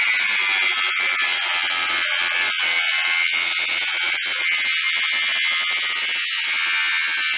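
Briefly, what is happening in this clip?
Angle grinder grinding into steel: a loud, steady high whine with the rasp of the disc on metal. It starts abruptly and runs without a break.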